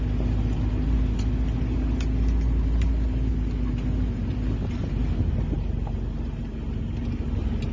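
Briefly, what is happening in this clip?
WWII Willys Jeep's four-cylinder side-valve engine running under load as the Jeep drives over a rough off-road track, heard from inside the open vehicle as a steady low rumble.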